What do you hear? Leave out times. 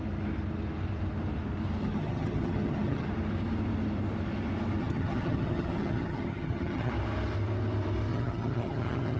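A pack of WISSOTA Midwest Modified dirt-track cars running together, their V8 engines making a dense, layered drone.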